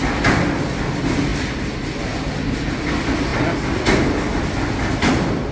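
Mobile archive shelving rolling along its floor rails as its three-spoke handwheel is turned: a steady low rumble with a few knocks, easing off near the end.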